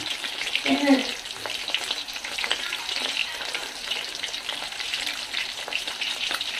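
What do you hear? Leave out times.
Breaded chicken drumsticks deep-frying in hot oil in a metal pan: a steady, dense sizzle and crackle of bubbling oil.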